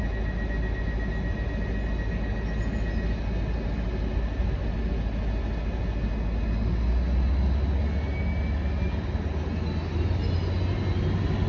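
Greater Anglia Class 755 bi-mode train running on its diesel engines at the platform, a steady low rumble. It grows louder in the second half as the train starts to pull away.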